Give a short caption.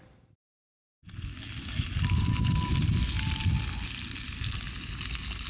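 Strips of bacon frying in hot fat in a cast iron skillet, a loud, crackling sizzle as the slices are laid in with chopsticks.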